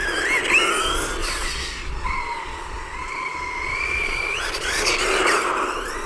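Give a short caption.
Brushless electric motor of an XLF F11A 1/10 RC car whining as it is driven, the pitch gliding up and down several times as the throttle is worked, over a steady rushing noise.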